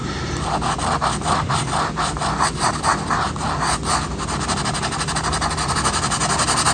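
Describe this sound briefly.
Graphite pencil shading on drawing paper: faint, rapid scratchy strokes, laying down tone inside a drawn cylinder.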